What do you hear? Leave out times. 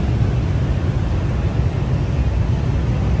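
Steady city street traffic: motorbikes and cars running past in a continuous low rumble.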